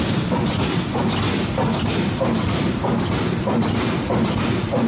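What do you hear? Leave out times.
Pneumatic fence-panel mesh welding machine running.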